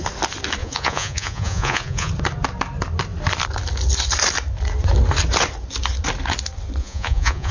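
Paper crinkling and crackling as hands handle and unfold a folded, taped white paper blind bag, in dense, irregular crackles, with a brief louder scrape about three and a half seconds in.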